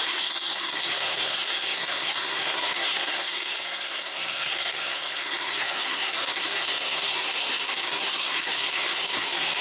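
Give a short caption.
Hafco Metalmaster geared-head mill-drill running with an end mill plunging into the metal of a pulley, cutting a half-round key slot. The machine and cut make a steady, continuous cutting noise.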